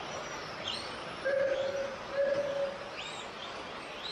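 Electric radio-controlled touring cars racing on a carpet track, their motors giving brief high whines that rise and fall in pitch. Two steady half-second beeps about a second apart are the loudest sounds.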